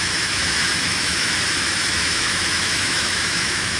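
Steady, even hiss of wind on open water, with no change in level.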